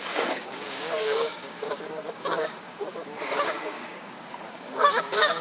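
Waterfowl calling: a drawn-out call about a second in, then a quick run of short calls near the end.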